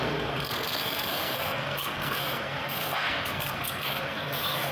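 Metal-spinning lathe turning an aluminium pot: a steady machine hum, with several short bursts of high hissing about a half to four and a half seconds in.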